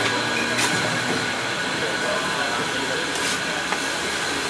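Roti bom frying in oil on a hot flat griddle, sizzling with a steady hiss. A few short clicks of a metal spatula against the griddle as the breads are turned and pushed.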